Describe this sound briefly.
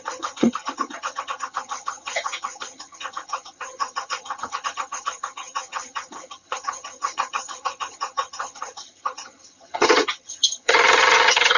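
MIG welding torch stitch-welding a car's rear body panel.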